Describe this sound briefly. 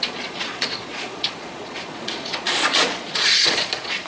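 Scattered knocks and clanks as solar panels are handled and fitted onto metal racking.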